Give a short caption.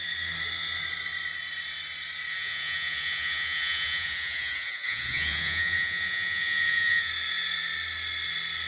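Small electric motor and spinning rotor of a toy RC helicopter running, a steady high whine over a low fluttering beat of the blades.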